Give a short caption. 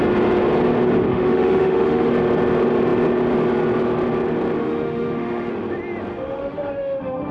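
Outboard motor of a small open boat running steadily under way at speed, with a steady rush of wind and water noise.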